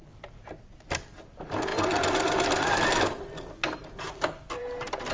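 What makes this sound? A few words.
sewing machine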